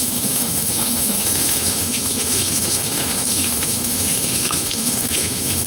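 Water running from a kitchen tap into a stainless steel sink: a steady splashing stream with scattered small drips and splashes.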